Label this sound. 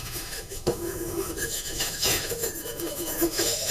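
spoon scraping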